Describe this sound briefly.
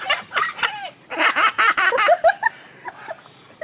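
Cockatoo mimicking human laughter in rapid ha-ha-ha bursts.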